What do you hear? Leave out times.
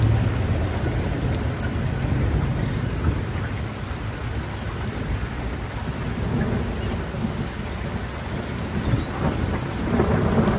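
Steady rain falling, with several low rolling rumbles of thunder.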